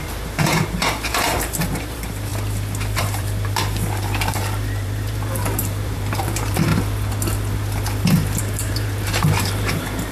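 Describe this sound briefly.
Lidded stainless steel pot of boiled octopus and potatoes being shaken to toss the contents: scattered clinks and knocks of the lid against the pot.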